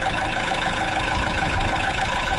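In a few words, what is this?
engine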